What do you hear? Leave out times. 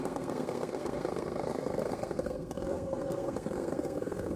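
Engine of a Thai long-tail racing boat running steadily.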